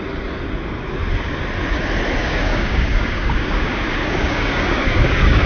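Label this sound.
passing car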